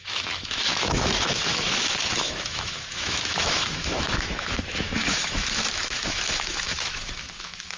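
Dry reed stems rustling and crackling as they are pushed aside by hand and brushed past, with many sharp snaps and clicks.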